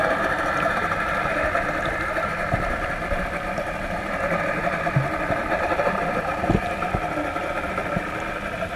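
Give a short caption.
A boat's engine running steadily, heard underwater: a hum of several held tones over a low rumble.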